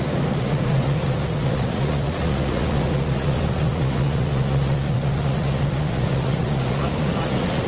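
Motorboat engine running at a steady speed, a constant low drone, over the rush of water and wind.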